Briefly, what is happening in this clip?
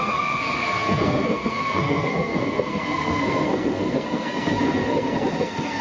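Class 321 electric multiple unit running through the station and slowing: its traction motors give a long whine that falls steadily in pitch, over the rumble of wheels on the rails.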